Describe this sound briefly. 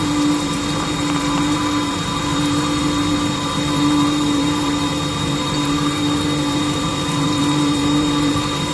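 Wire EDM (spark-eroding wire saw) machine running as it cuts thin brass sheet: a steady hum with a strong low tone and a few fainter higher tones, over the hiss of the water flushing the wire.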